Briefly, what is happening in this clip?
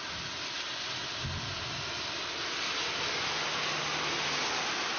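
A motor vehicle passing close by.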